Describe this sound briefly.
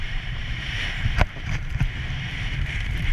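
Snowboard sliding and scraping over choppy snow, with wind buffeting the microphone.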